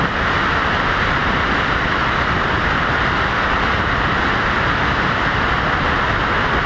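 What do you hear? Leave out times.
Steady road and wind noise of a vehicle travelling at interstate highway speed, an unbroken rushing hiss that does not change.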